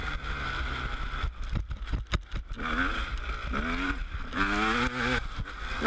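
Honda CR250 two-stroke dirt bike engine heard on board under way. It eases off around one and a half to two and a half seconds in with a few sharp pops, then revs up again, the pitch climbing several times as it pulls through the gears.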